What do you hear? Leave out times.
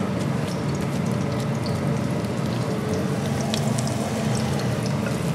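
Minced-meat and mint patties frying in shallow oil in a pan: a steady sizzle with scattered small crackles of spattering oil.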